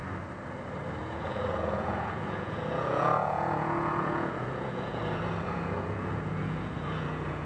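Off-road buggy engines driving past at low speed, one revving up with a rising pitch about three seconds in. A steady engine idle runs underneath.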